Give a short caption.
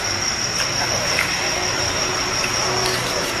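A steady high-pitched insect trill, with a faint low hum under it and a few light clicks.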